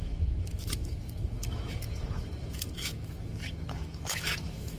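Fishing net being pulled and handled over a concrete railing: scattered small crackles and clicks, with one sharp click a little over four seconds in, over a steady low rumble.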